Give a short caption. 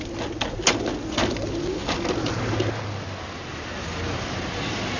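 Racing pigeons cooing in their transport crates while the crates are handled and stacked.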